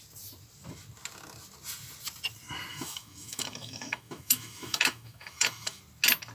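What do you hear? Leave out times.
Scattered metallic clinks and taps of a wrench knocking against engine parts and fuel lines as it is worked into a tight spot on a diesel engine.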